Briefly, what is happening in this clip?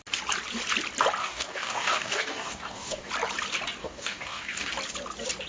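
A steel-wool scrubber rubbing the skin of a smoked pork leg in a steel basin of water, in irregular strokes, with water trickling and splashing.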